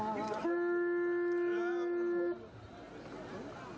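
A wind instrument blown in one long, steady, loud note lasting about two seconds, starting just under a second in and then cutting off.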